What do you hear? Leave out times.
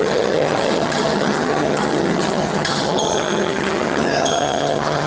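Table tennis ball being struck back and forth, clicking off the bats and the table in short runs of rallies with gaps between points.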